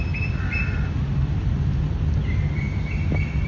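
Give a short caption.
Birds calling over a steady low rumble.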